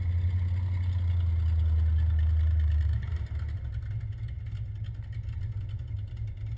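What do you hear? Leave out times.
Off-road vehicle engines idling and crawling at low speed, a steady low rumble.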